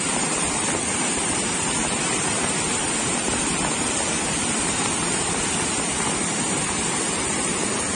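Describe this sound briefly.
Muddy flash-flood water rushing over rocks down a swollen hill stream, a loud, steady rush of water.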